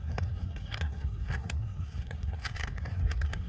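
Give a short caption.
Light clinks and taps of a steel spoon and cups against a steel pot as milky tea is stirred and strained into cups, over a steady low rumble.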